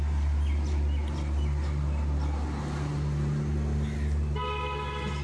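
A vehicle horn sounds once, held for just over a second near the end, over the steady low rumble of a motor vehicle running.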